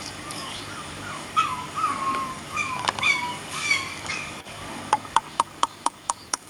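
Shiba Inu puppy whimpering faintly, a few short, high, wavering whines. Near the end comes a quick run of about eight sharp clicks, about five a second.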